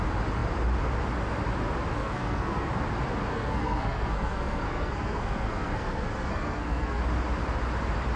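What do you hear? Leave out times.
Steady low rumble of city road traffic.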